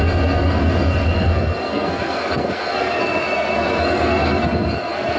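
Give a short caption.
WDP4D locomotive's EMD 16-710 two-stroke V16 diesel engine running after its startup.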